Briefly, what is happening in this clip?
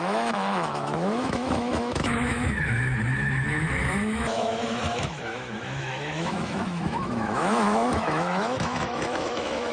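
Ford Fiesta rally car's engine revving hard, rising and falling again and again as it drifts, with tyres squealing and skidding. The sound changes abruptly several times.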